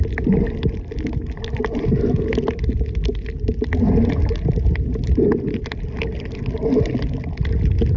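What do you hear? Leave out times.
Muffled underwater water noise picked up by a submerged camera.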